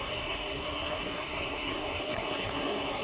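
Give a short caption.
Horn of an approaching New England Central freight locomotive sounding for the grade crossing.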